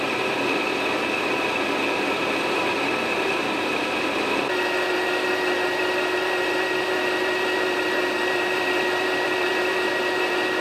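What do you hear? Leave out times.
Metal lathe running and turning a metal shaft, a steady machine whine with a few held tones over the hiss of the cut.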